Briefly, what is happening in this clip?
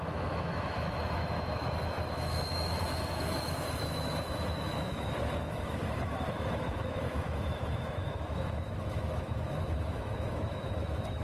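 Kirovets K-700A tractor's diesel engine running steadily as the tractor drives slowly across the ground, a deep rumble with a thin high whine that drifts slowly lower in pitch.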